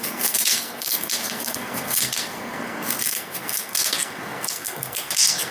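Kitchen scissors snipping through a rubber-banded bundle of fresh green flower stems: a series of crisp cuts that come in small clusters about once a second.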